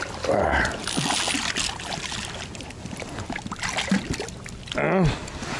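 Water splashing and dripping as a hooked zander is brought in at the boat, with scattered small knocks and two short wordless vocal sounds from the angler, the louder one near the end.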